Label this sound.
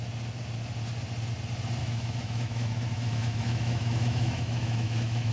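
race car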